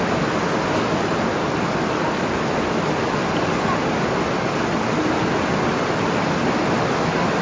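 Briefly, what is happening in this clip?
Heavy rain pouring steadily onto leafy ground plants and soil: a dense, even hiss of countless drops.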